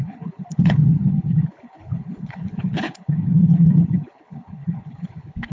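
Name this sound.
underwater gurgling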